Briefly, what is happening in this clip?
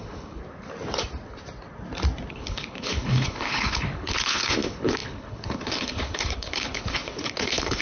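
Protective paper sleeve rustling and crinkling as it is unfolded from around a laptop, with scattered taps and knocks of the laptop and box being handled.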